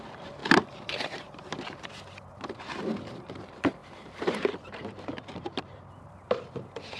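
Cardboard box being opened by hand: a sharp snap about half a second in as the lid's tuck flap is pulled free, then several rustles and scrapes of cardboard as the lid folds back and a plastic packing tray slides out.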